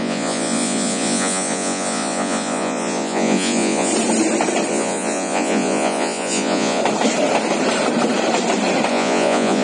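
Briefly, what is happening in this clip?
Diesel locomotive 2402 hauling a passenger train past at speed.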